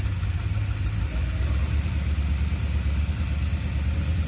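Freshly installed Blueprint 427 V8 with FiTech fuel injection, idling steadily just after it has been fired up. The exhaust note is low and even, and the engine is running well.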